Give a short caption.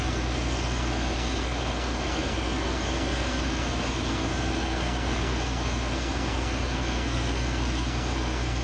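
Steady low drone of the engine-driven pumps of a sand-unloading dredger running continuously, with water from a jet hose hissing into wet sand.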